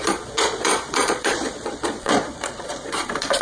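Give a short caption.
Screwdriver and hard plastic hoverboard shell clicking and knocking in quick, irregular strokes.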